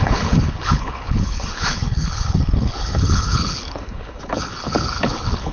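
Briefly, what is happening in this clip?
Wind buffeting the microphone and water around a small fishing boat, with scattered clicks and knocks.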